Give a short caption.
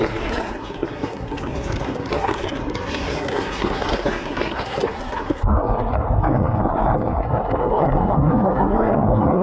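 Seawater splashing and rushing past a surfboard-mounted action camera, with wind on the microphone.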